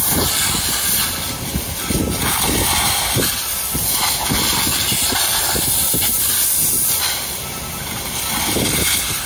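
Steady hiss of a fire hose stream spraying water onto a smouldering, steaming trash pile, with wind rumbling and buffeting on the microphone.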